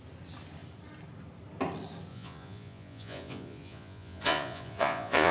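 Short clattering, rustling knocks as straw brooms and a plastic dustpan are shifted about: one about two seconds in, then three close together near the end.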